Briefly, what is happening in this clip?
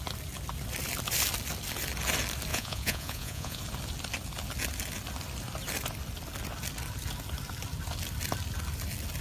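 Small wood fire crackling and hissing under fish roasting on the embers.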